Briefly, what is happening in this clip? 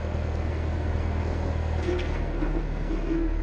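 Mercedes-Benz MB Trac 800 tractor's diesel engine idling steadily, heard from inside the cab.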